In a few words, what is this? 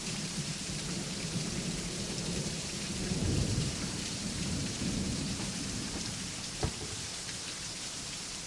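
thunderstorm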